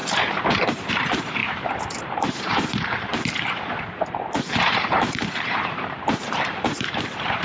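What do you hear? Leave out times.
Professional aerial fireworks display: shells launching and bursting in quick, irregular succession, a continuous barrage of sharp bangs with echoing tails.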